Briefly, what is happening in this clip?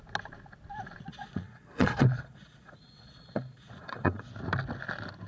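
Footsteps and rustling in deep dry fallen leaves, irregular and close to the microphone.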